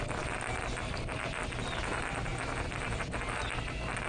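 Wooden spinning top (trompo) spinning on its tip on a rough concrete floor: a continuous scratchy rasp full of rapid little clicks.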